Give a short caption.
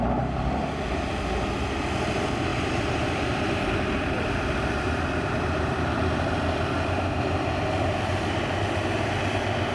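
Tatra 813 8x8 trial truck's diesel engine running loud and hard under load as the truck works through a muddy ditch and up a slope.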